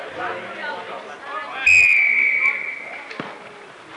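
Referee's whistle, one long blast about two seconds in, sliding slightly down in pitch: the signal for the kickoff. About a second later there is a short sharp knock, the ball being kicked off, over the crowd chatter.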